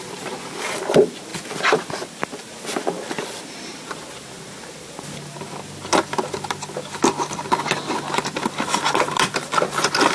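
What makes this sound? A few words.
plastic wrap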